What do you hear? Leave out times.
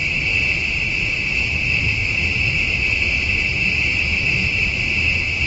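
Continuous night chorus of crickets, a steady high-pitched trill with a fainter, higher insect band above it.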